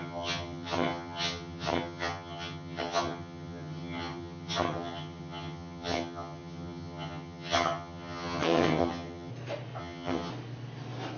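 Irregular metallic clicks and clanks, one or two a second, as an engine hoist is worked and its lifting chains draw tight, with one louder clank about nine seconds in. A steady low hum runs underneath.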